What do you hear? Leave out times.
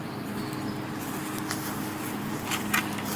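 Scattered light clicks and knocks from handling at an opened grinder pump basin, as the lift rope is tied off and the basin lid is brought over, over a steady low hum.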